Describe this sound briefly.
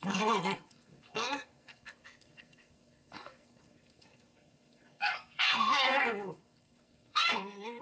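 Shiba Inu puppy barking and yipping in a run of about a dozen separate outbursts, some short and some drawn out, with pauses between them.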